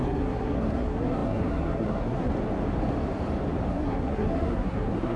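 Steady road and engine noise heard inside the cabin of a car driving at speed, a constant low noise with no changes.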